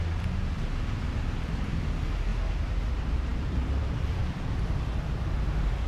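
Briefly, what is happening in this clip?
Motor vehicle engines running nearby, a steady low rumble with traffic noise.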